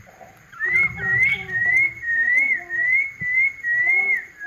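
Caged pet birds calling: a run of short whistled notes, each rising then falling, about two a second, starting about a second in. Weaker lower notes sound beneath them.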